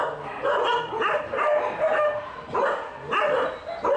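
Many shelter dogs barking at once: short barks and yips overlapping in a continuous run, several a second.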